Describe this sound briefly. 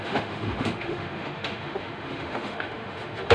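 Irregular knocks and clicks of hard plastic being handled inside a clear plastic box.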